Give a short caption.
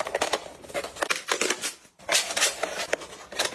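Hands handling packaging: cardboard boxes and packets set down on shelves and in a drawer with many quick taps and clicks, and cardboard and plastic wrap rustling and scraping.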